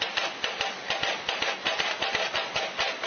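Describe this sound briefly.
A boy drumming a fast rhythm with his forearms on a small box on a tabletop.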